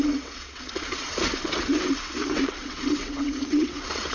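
Electric scooters riding over a wet, leaf-covered forest trail: tyres churning through wet leaves with scattered knocks, and a low hum that keeps coming and going.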